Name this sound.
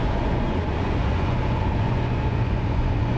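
motorcycle engine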